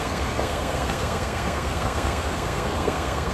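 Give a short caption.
Creek water sheeting over a flat rock ledge and pouring into a small white-water chute: a steady rushing, splashing flow that holds an even level throughout.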